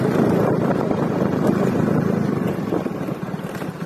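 Motorcycle engine running at low speed with a fluttering rumble, growing somewhat quieter from about two and a half seconds in.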